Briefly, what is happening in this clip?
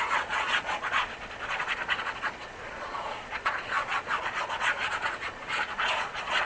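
Plastic squeeze bottle's applicator tip scraping back and forth across paper, spreading liquid glue in quick strokes.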